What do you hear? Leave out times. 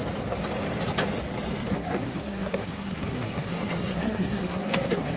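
A car's engine and tyres on a gravel road heard from inside the cabin.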